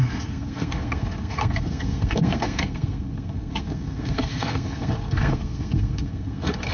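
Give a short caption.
Scattered clicks and light knocks of hands handling a loose dashboard screen assembly and working at its wiring connector, at irregular moments with quiet handling noise between.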